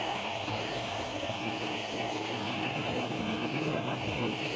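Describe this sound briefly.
Electric locomotive hauling a long freight train past at speed.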